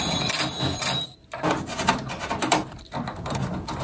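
Screws being backed out of a CPU upgrade card inside a desktop computer: a steady high whine for nearly two seconds that cuts off suddenly, then a string of clicks and knocks as the screws and card are handled.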